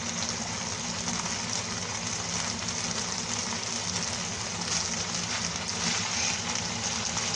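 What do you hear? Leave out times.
Marinated beef slices sizzling in a frying pan while a spatula stirs and scrapes them. The steady frying hiss carries scattered clicks of the spatula against the pan.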